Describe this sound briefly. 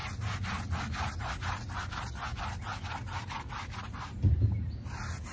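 Handheld bristle brush scrubbing a carpeted car floor mat wet with spray cleaner, in quick, even back-and-forth strokes.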